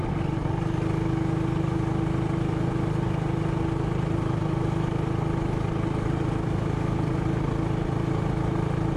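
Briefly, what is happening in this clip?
Trailmaster Hurricane 200X minibike's single-cylinder engine running under way. It holds a steady note.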